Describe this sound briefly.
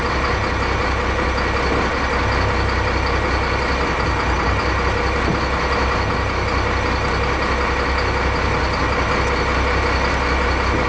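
Crab boat's engine running steadily at idle, a low drone with a steady hum above it.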